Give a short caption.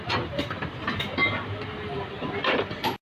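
Metal hand tools and parts clinking and knocking on a truck's drum brake and hub assembly.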